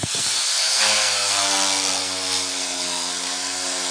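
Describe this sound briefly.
Electric jigsaw cutting through a wooden board, its motor pitch wavering as the blade works along a curve.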